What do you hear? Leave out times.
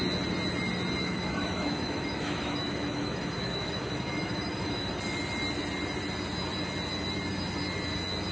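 Twin-screw plastic sheet extrusion line running: a steady machinery drone with a constant high whine.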